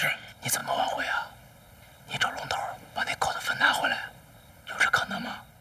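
A man whispering in Mandarin, in three short phrases with pauses between.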